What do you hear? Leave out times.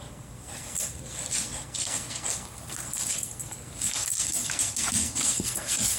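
Corgi panting and mouthing a rope tug toy, in short irregular spells of breathy, rustling noise.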